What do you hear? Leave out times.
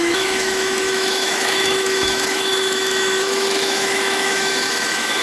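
Electric hand mixer running, its beaters whipping egg whites into foam.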